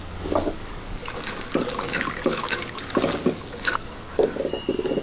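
Peeled pearl onions being washed by hand in water in a clay pot: irregular sloshing and splashing, with the wet onions knocking and rubbing together, more densely in the second half.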